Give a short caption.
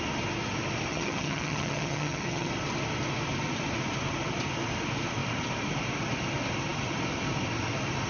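ATC CNC wood router running, with a loud, steady machine drone.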